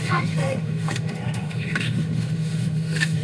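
Steady low hum inside a moving gondola cabin, with a few soft clicks and brief muffled voices near the start.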